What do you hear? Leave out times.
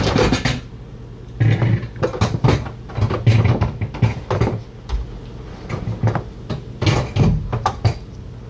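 Kittens scrabbling and scratching at a cardboard scratcher.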